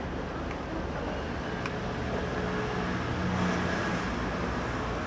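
City street traffic noise, swelling briefly as a vehicle passes a little over halfway through.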